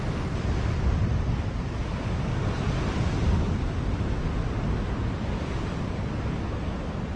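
Ocean waves surging and breaking against a rocky shore below, a steady rushing wash of surf.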